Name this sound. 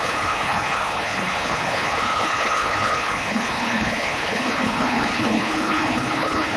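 hair dryer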